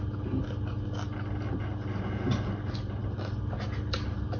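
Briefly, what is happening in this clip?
A person chewing food, with scattered small clicks of a fork and spoon against a plate, over a steady low hum.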